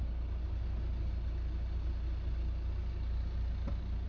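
A sailing yacht's inboard engine running steadily, a low drone.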